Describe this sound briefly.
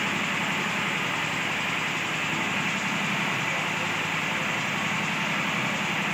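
Diesel engine of an R75 well-drilling rig running steadily, driving the rig's gearbox and drill pipe as the bit bores into the soil.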